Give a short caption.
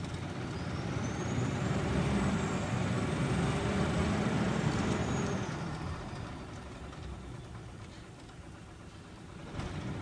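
Nissan Diesel Space Arrow RA coach's inline-six turbo diesel, heard from inside the cabin, pulling hard through its torque-converter automatic, with a high turbocharger whistle that rises with the engine.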